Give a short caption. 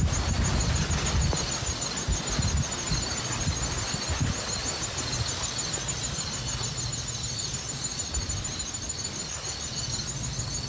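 Insects trilling steadily: a continuous, fast-pulsing high chirring at two pitches.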